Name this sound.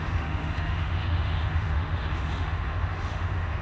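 freight train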